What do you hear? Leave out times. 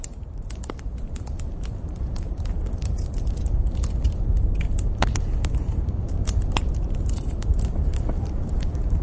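Wood campfire crackling, with frequent sharp pops over a steady low rumble of the flames.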